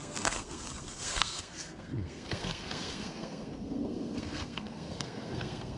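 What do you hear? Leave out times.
Low wind rumble on the microphone with rustling and several sharp knocks.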